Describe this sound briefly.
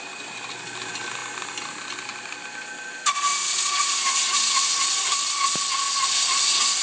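A walk-behind drum floor sander sanding wooden deck boards.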